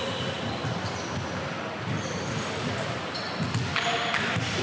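Basketball bouncing on a court during play, with short high squeaks and voices over a steady background of gym noise.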